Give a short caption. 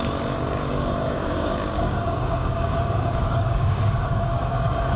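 Motorcycle engine running while riding on the road.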